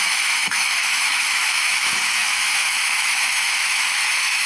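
Steady hiss of FM static from a portable 12-band radio's speaker, tuned off-station, with a single click about half a second in.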